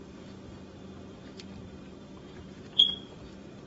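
A metal fork clinking once against a dinner plate about three seconds in, a sharp click followed by a short high ring, over a quiet steady low hum of room tone.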